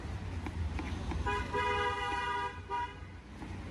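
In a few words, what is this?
car horn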